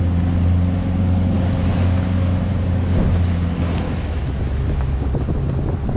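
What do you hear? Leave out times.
Outboard motor running steadily at speed on a small Bass Tracker jon boat, with wind buffeting the microphone and the hull slapping and splashing through choppy water and wakes.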